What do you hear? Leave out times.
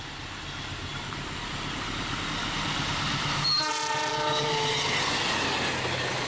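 Passenger train approaching fast and passing close.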